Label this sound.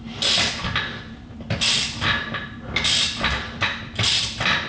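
ratchet wrench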